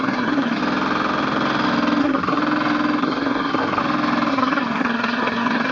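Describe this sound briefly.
Engine of a Bomag BW 71 E-2 walk-behind single-drum roller running steadily as the roller is driven over loose soil to compact it.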